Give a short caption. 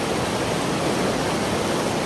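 Steady rush of a rocky creek's shallow rapids pouring between smooth boulders, an even, unbroken water noise.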